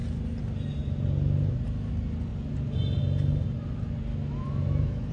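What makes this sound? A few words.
engine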